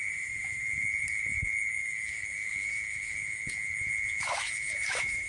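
Steady, high-pitched, unbroken trilling of night insects, with two short falling chirps about four and five seconds in.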